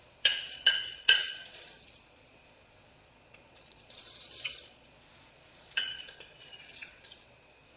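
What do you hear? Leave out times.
Scattered metallic clinks and rattles of metal parts being handled.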